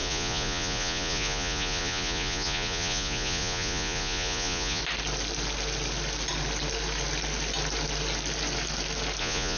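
Browned pieces of wild mallard duck sizzling steadily in fat in a frying pan, with scattered small pops and crackles as the fork moves among them, near the end of frying. A single sharp click stands out about five seconds in.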